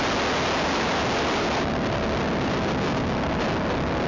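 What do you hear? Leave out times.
Cruiser motorcycle engine running steadily at road speed, with loud wind rushing over the microphone.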